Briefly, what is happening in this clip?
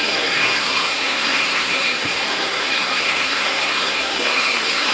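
AEG CX7-1-30EB cordless stick vacuum running steadily with a high whine as its floor nozzle is pushed along the floor.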